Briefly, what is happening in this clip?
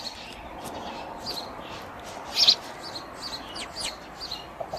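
House sparrows chirping: many short, high chirps scattered throughout, a few of them loud and close, over a steady background hum.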